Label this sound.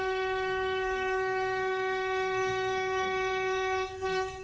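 train horn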